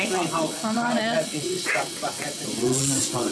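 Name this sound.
tattoo machine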